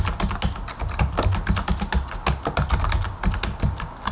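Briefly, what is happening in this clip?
Typing on a computer keyboard.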